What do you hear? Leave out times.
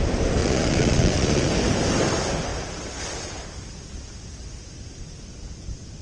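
Ocean surf washing in and out in the shallows.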